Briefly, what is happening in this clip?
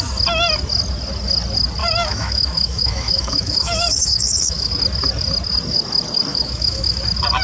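A steady, fast-pulsing high insect chirring runs throughout, cricket-like, with scattered short honking calls from a flock of greater flamingos.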